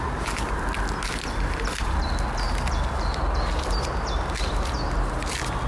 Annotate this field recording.
walk through the garden and listen to the surrounding sound on a Saturday afternoon